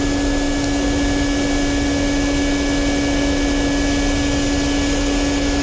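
Vacuum cleaner running steadily, a rush of air over a constant hum, its hose sucking up balsa core chips as a hook tool picks them out of drilled holes in a fiberglass deck.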